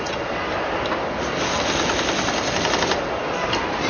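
Assembly-plant floor noise with a pneumatic air tool rattling in one rapid burst of about a second and a half, starting about one and a half seconds in. A single sharp metal clank near the end.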